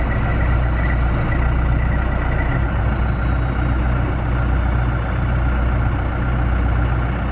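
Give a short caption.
John Deere 310SC backhoe loader's diesel engine running steadily, a deep, even drone with no breaks.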